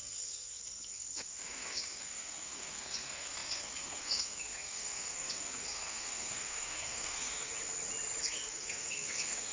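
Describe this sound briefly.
Forest ambience: a steady high-pitched insect drone with birds chirping now and then.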